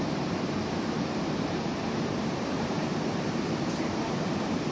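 Steady, even rushing hum of a Hanshin 5000 series electric train standing at an underground platform with its doors open, its idling equipment heard together with the platform's ventilation noise.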